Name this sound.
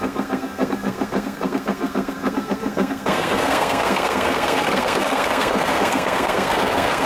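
rain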